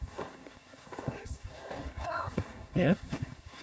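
Footsteps of a small child trudging through deep, dry snow, with the child's voice breaking in between steps.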